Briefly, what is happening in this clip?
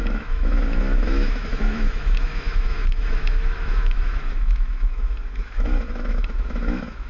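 Off-road dirt bike engine revving up and falling back again and again as the bike is ridden hard along a rough woods trail, with the clatter of the bike over the ground.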